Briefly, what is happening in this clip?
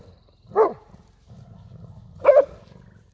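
Golden retriever barking at a cow: sharp, repeated barks, sometimes one at a time and sometimes in quick runs of three or four.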